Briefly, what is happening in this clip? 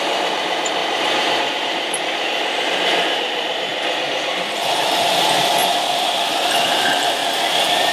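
Radio-controlled scale model construction machines running, their sound modules giving a steady simulated diesel-engine drone with some rattling.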